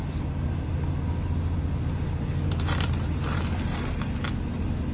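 Steady low hum with a few faint light clicks, while chopped dry fruits are sprinkled over rasmalai.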